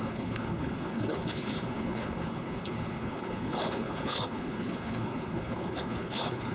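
Leftover adhesive being scraped off an iPad 4's metal frame with a thin steel blade: a steady rasping scrape, with a few louder strokes about three and a half seconds in and again near the end.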